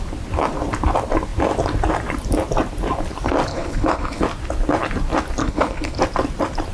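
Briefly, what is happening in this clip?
Close-miked eating sounds: several loud slurps of cream-sauce pasta noodles, with wet chewing and small mouth clicks between them.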